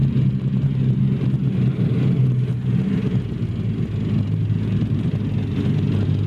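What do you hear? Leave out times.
Jabiru light aircraft's engine running at low power while the plane rolls along a dirt runway after touchdown.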